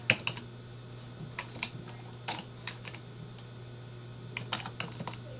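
Computer keyboard keystrokes: arrow keys and a few letter keys tapped in short bursts, a cluster of clicks near the start, a few scattered ones in the middle and another cluster near the end, as the cursor is moved through a line of code to correct a misspelling.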